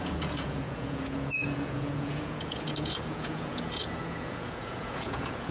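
Keys jangling and clicking as a key is worked in a deadbolt lock on a steel security gate and the door is handled, a series of sharp clicks with the strongest about one and a half seconds in. A low steady hum runs underneath.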